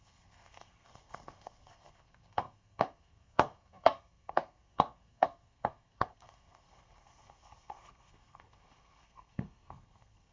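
A pair of leather Ugg loafers knocked together heel to heel: about nine sharp clacks at a little over two a second, with one more clack near the end. Softer handling rustle comes before them.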